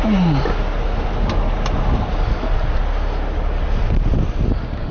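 Heavy rotator tow truck's diesel engine running steadily with wind buffeting the microphone. A brief falling tone comes just after the start, and two light clicks about a second and a half and two seconds in.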